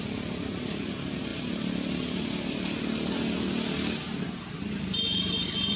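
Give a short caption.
Steady engine rumble of motor traffic.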